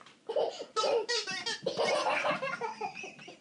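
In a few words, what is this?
child laughing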